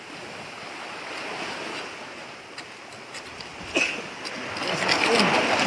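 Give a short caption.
Ocean surf washing against rocks in surges.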